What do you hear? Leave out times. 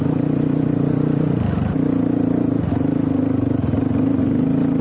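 GPX Moto FSE300R dirt bike's engine running continuously while ridden, its pitch rising and falling with the throttle, with a few faint knocks.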